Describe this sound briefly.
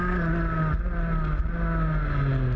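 125cc shifter kart's two-stroke engine heard onboard, its note climbing and dropping sharply again and again as it accelerates, shifts and backs off.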